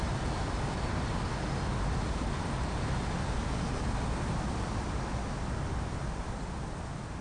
concrete grey (recycling) water basin with agitator
sonic exploration of areas affected by the planned federal motorway a100, berlin.
january 2014
Deutschland, European Union, 9 January 2014